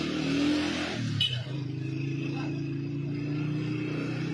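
Motor vehicle engine running close by, a steady low drone that dips briefly with a sharp click about a second in.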